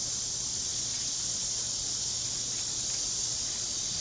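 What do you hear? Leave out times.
Insects droning steadily: a continuous high-pitched buzz that does not change.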